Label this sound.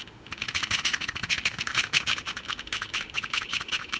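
tapping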